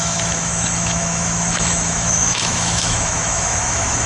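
Steady high-pitched chorus of late-summer insects over a low steady hum, with a few light clicks about halfway through.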